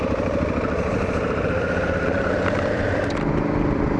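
Honda Africa Twin CRF1000's parallel-twin engine running while the motorcycle is ridden. About three seconds in there are a couple of short clicks, and the engine note becomes steadier and more even.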